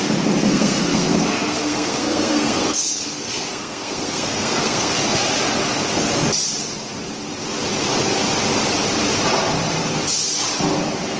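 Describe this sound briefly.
Steel drum factory machinery running: a loud, steady mechanical din that changes abruptly several times.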